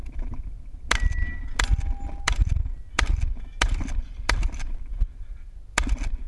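Benelli Supernova pump-action shotgun fired in a fast string at steel targets, a shot about every two-thirds of a second, with a short pause near the end. The steel rings briefly after the first two hits.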